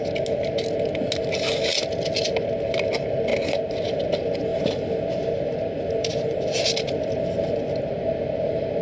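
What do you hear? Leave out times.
A cardboard tablet box and a foil blister strip handled in gloved hands.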